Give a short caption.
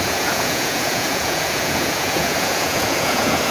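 Shallow rocky river running over stones.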